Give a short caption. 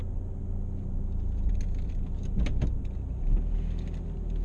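Car cabin sound as the car rolls slowly: a steady low rumble of engine and tyres, with a few short clicks and knocks scattered through.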